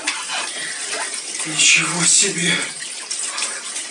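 A man speaking quietly for about a second near the middle, over a steady hiss.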